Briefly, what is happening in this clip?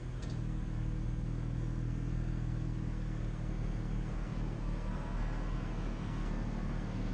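2012 BMW 335i's 3.0-litre turbocharged inline-six idling steadily through its stock exhaust after a cold start.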